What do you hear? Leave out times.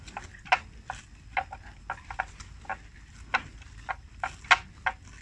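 Water buffalo grazing, tearing and cropping grass.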